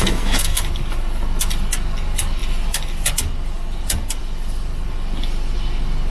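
A steady low hum from the idling car, with a dozen or so sharp, irregular clicks and taps in the first four seconds or so as a miniature dachshund puppy scrabbles against the car door and window.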